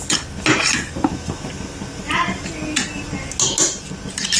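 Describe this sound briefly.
A metal fork beating raw eggs in a bowl, its tines clinking against the side of the bowl.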